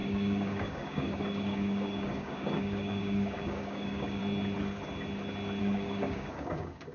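Samsung front-loading washing machine tumbling a wet duvet in its wash cycle: a steady drum-motor hum that swells and fades, with the soft rustle and knock of the load turning over. The motor stops about six and a half seconds in as the drum pauses between tumbles.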